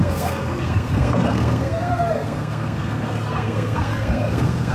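People talking over a steady low rumble, with a louder low bump near the end.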